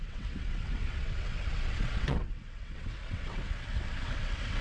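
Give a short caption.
Wind buffeting the microphone, a heavy low rumble that rises and falls.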